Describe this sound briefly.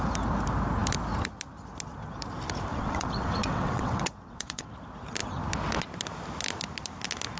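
Fire of split-stick kindling catching and burning, crackling and popping with many sharp snaps throughout.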